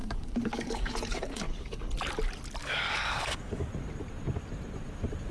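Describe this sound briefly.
Water splashing and dribbling as a bait bucket of live bait is handled in shallow water beside a kayak.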